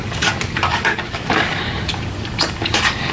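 Close-up mouth sounds of eating a chewy Sour Patch candy cane: irregular wet smacks and clicks of sucking and chewing.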